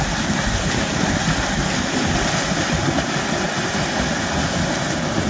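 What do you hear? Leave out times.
Wind buffeting the microphone: a steady, fluttering low rumble over a soft hiss.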